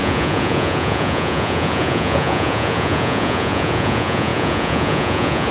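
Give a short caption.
River water rushing over rocks in fast-flowing rapids.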